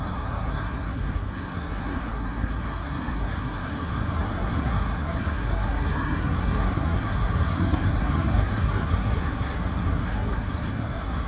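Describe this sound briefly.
Motorcycle engine pulling away from a hairpin bend, its pitch rising and dropping through gear changes.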